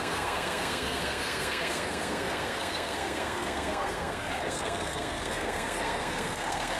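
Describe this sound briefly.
Semi truck's diesel engine under full load, running loud and steady as it drags a weighted pulling sled down a dirt track, with a crowd's voices underneath.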